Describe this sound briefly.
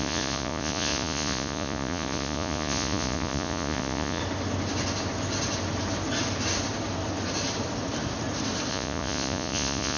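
Steady drone of a truck's engine and road noise heard from inside the cab while driving, with loose cab fittings rattling and clattering throughout.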